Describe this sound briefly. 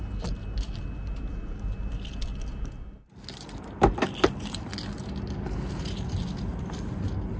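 Light metallic jangling and clicking from cabin door and seat fittings being handled on a parked helicopter, over a steady low rumble.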